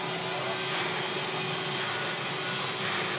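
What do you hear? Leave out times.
Metal lathe running in a machine shop: a steady loud hum with one constant tone under an even hiss.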